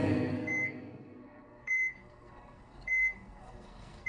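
Medical patient monitor beeping steadily: one short high tone about every 1.2 seconds, like a slow heartbeat.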